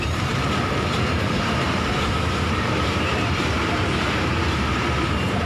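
A bus driving on the road, heard from on board: a loud, steady rumble of engine and tyres with a thin steady whine above it.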